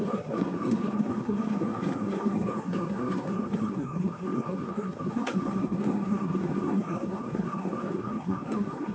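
Cabin noise of a Bombardier CRJ1000 rolling along the runway after landing: steady rumble of the jet engines and wheels with a thin steady whine, and a few light knocks and rattles.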